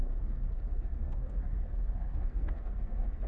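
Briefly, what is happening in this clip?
Chevy Silverado 4x4 pickup driving over a rough, rocky dirt road, heard from inside the cab: a steady low rumble of engine and tyres, with a few scattered knocks and rattles from the rocks.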